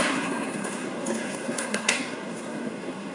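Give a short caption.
A metal vernier caliper clinking against the coils of a metal spiral spring as its small inside-measuring jaws are worked into the spring: a scatter of light metallic clicks.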